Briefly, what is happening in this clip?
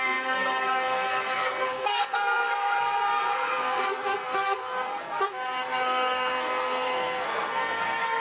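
Lorry horns sounding in long, loud, overlapping blasts as the trucks pass, the pitch changing a few times as one horn gives way to another, over running diesel engines.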